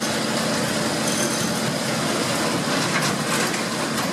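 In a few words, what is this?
machinery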